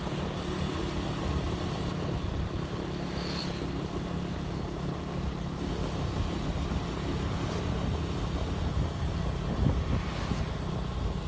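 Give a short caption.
Motorcycle engine running steadily while riding along a road, with wind and road noise over the microphone.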